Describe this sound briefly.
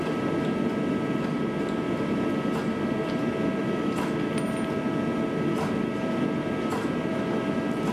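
Hand hammer striking a red-hot longsword blade on an anvil, with a ringing tone hanging on between blows.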